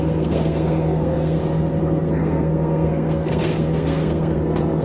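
Steady low electrical hum from a kitchen appliance, with a couple of faint soft rustles about three to four seconds in as a teaspoon of garlic powder goes into a bowl of marinade.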